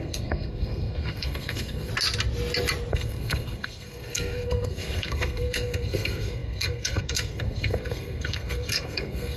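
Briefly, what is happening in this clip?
Irregular small clicks and taps of a clip-on brake caliper cover being worked onto a car's brake caliper by hand, its short mounting screw being started.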